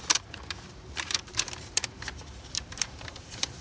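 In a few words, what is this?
food warmer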